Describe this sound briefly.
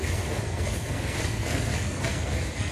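Freight train's boxcars rolling past.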